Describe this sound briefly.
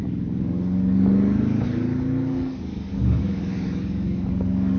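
Dodge Charger R/T's 5.7-litre Hemi V8 heard from inside the cabin, accelerating.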